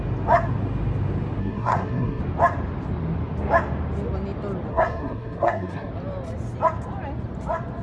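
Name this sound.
dog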